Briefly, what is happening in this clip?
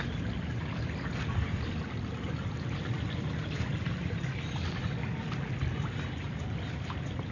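Water trickling in a flooded rice-paddy ditch, a steady soft wash with small scattered clicks.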